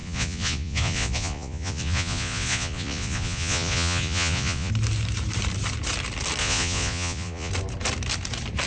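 Packaging wrapper being crinkled and torn open by hand: a continuous run of crackling rustles with many short, sharp snaps. A low steady hum sits underneath.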